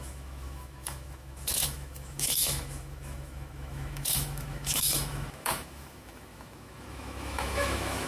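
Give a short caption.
Sharp, irregular clicks and taps of a soldering iron and tweezers against a circuit board as a small diode is desoldered and lifted out, over a low steady hum.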